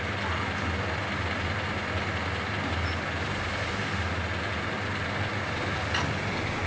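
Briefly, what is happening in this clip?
Steady low rumble and hiss of deep-frying.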